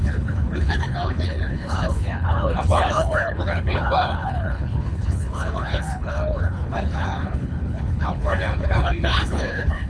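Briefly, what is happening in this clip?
1934 Blackpool open-top boat tram running along the track, a steady low rumble, with passengers chattering throughout.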